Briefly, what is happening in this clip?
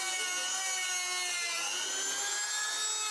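Handheld rotary tool spinning a felt polishing wheel against black-painted metal, buffing the paint for a worn, weathered look.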